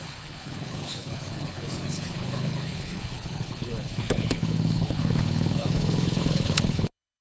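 A motor vehicle engine running close by, a low steady hum that grows louder over several seconds, with a few sharp clicks; the sound cuts off suddenly near the end.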